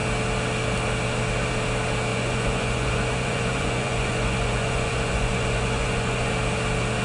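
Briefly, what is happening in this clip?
Hot air rework gun blowing steadily, a faint hum with an even hiss over it, while a chip is being reflowed onto a circuit board.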